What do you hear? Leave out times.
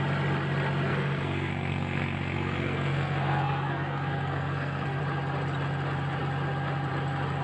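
John Deere 5105 tractor's three-cylinder diesel engine running steadily under load, heard from the driver's seat, as it drives a rotavator tilling dry soil.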